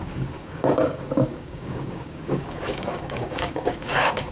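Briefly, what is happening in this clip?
Foil-wrapped Magic: The Gathering booster packs crinkling and rustling as a stack of them is handled and shuffled in the hands.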